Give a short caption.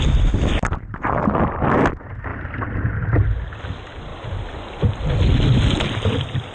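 Sea water splashing and sloshing against a GoPro's waterproof housing as a surfer wades out through small waves, with wind buffeting the microphone.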